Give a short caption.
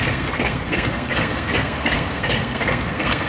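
Fishing boat's engine running steadily.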